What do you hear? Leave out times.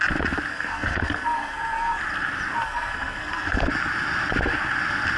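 Mountain bike rolling fast over a gravel forest track, with a steady rush of tyre and wind noise and irregular knocks and rattles as it hits bumps.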